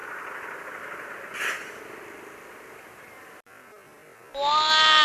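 Yamaha Mio i 125 scooter in traffic: steady engine and road noise. Near the end comes a loud, high call that slides down in pitch for about a second.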